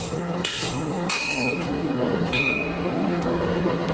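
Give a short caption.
Blacksmith's hammer striking red-hot steel plate on an anvil in runs of quick ringing blows, with pauses between the runs. A gas forge burner runs with a steady low roar underneath.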